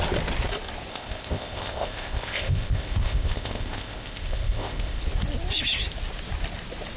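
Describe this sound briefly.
Stray cats and dogs crowding around food being handed out.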